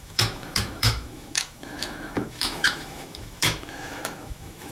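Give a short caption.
Casino chips clicking as they are picked up, stacked and set down on a craps table layout: irregular sharp clicks, a few close together at a time, with short pauses between.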